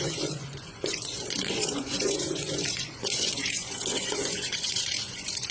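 Kitchen faucet running into a stainless steel sink, the stream splashing over a cat's head: a steady rush of water that dips briefly twice.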